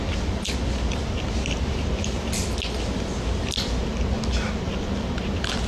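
A person chewing garlic baguette bread close to the microphone, with short sharp crunches about once a second, the loudest about two and a half and three and a half seconds in.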